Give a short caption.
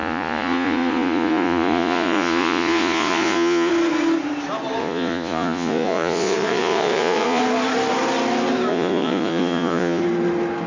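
A pack of Legend race cars running together on a paved oval, their Yamaha motorcycle engines overlapping. The engine notes rise and fall in pitch continuously as the cars accelerate and lift through the turns.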